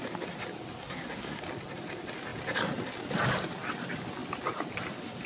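Goldendoodle breathing and panting faintly, with two short, louder bursts of sound about two and a half and three and a half seconds in.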